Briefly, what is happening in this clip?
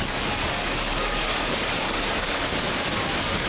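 A steady, even rush of falling water.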